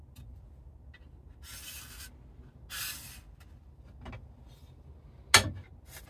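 Workbench handling noises: an aluminium angle being shifted and slid across a steel table saw blade, with several short scraping rubs, a few light knocks and one sharp metallic clunk a little past halfway as it is set down.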